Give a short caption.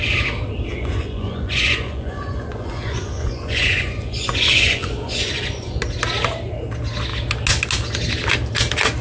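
Plastic toy Desert Eagle pistol being worked by hand.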